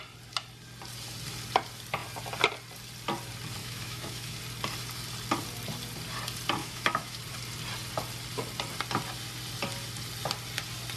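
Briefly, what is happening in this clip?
Chopped onion and garlic sizzling in hot oil in a nonstick sauté pan, with a wooden spoon knocking and scraping against the pan as it is stirred.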